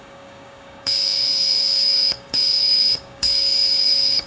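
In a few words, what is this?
piezo buzzer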